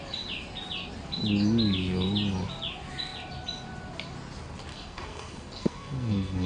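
A small bird chirping in a fast run of falling notes, about three a second, breaking off about two and a half seconds in and starting again near the end. A louder, low wavering voice-like sound comes about one and a half seconds in and again near the end, with a single click about five and a half seconds in.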